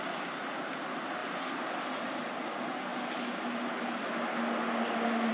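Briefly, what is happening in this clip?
Steady outdoor background noise.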